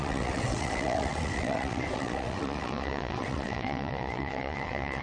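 Seibu Ikebukuro Line electric train running along the track, heard from inside the front car: a steady rumble of wheels on rails with a thin, steady high tone above it.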